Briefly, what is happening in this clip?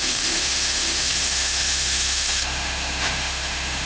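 Tomato masala for kadai paneer sizzling in a pot on a canister gas camping stove, a steady frying hiss.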